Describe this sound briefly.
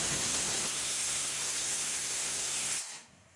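Pressure cooker whistling.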